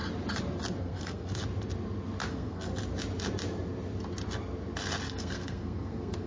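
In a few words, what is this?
welding arc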